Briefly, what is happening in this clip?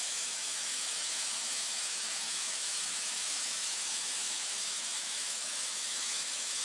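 Plasma cutting torch on a CNC pipe-cutting machine, cutting through a large steel pipe wall with a steady, unbroken hiss.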